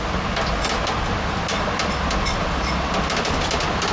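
Raindrops ticking irregularly on a window and its sill, a few sharp ticks a second over a low steady rumble.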